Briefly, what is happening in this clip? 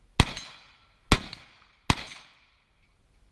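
Seven carbine shots at an uneven pace.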